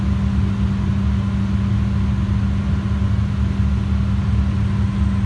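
A steady low mechanical hum with a constant droning tone and rumble underneath, unchanging throughout.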